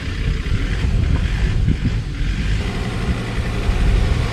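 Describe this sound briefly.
Ford Ranger PX ute's engine pulling slowly at low revs up a rocky, rutted climb, growing louder as it approaches, with the tyres crunching over rock and loose gravel.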